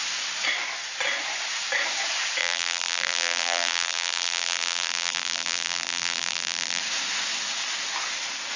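Pork liver being stir-fried at high heat in a large iron wok, sizzling loudly and steadily. A metal spatula scrapes and knocks against the wok a few times in the first two seconds.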